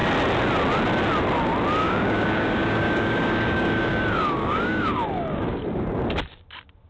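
Model airplane's motor and propeller heard from a camera on board, a whining tone rising and falling with the throttle over heavy wind rush. It cuts off suddenly about six seconds in with a few knocks as the plane comes down in the grass.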